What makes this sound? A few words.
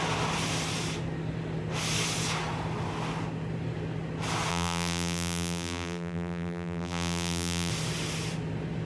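breathing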